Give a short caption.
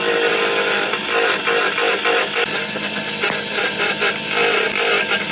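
Wood lathe spinning a large log while a hand-held turning tool cuts into it: a steady scraping, rasping cut with rapid chatter as shavings come off.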